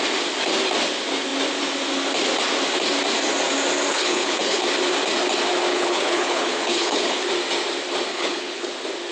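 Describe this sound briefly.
JR West 115 series eight-car electric train running past and pulling away, its wheels clicking over the track joints in repeated clustered groups above a steady low hum.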